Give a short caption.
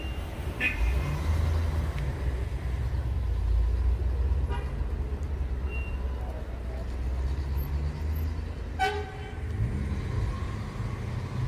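City street traffic.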